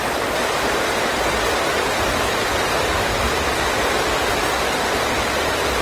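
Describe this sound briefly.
Heavy downpour: a steady, even rush of rain falling on roofs and the ground, with no thunder.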